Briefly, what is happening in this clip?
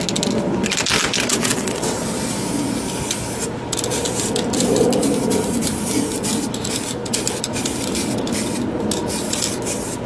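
Aerosol spray can hissing in repeated short bursts as a ukulele body and neck are spray-coated.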